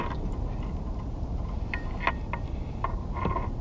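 Wind rumbling on the camera microphone, with a few light clicks and taps as the landed jack is handled and lifted against the plastic kayak.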